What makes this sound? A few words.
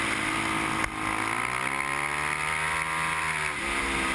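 racing engine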